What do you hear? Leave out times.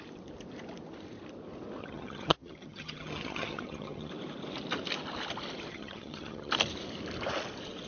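Steady noise of sea water and wind.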